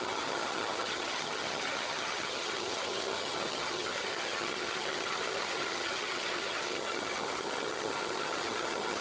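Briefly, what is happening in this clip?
High-velocity pet dryer blowing steadily: rushing air with a faint whine.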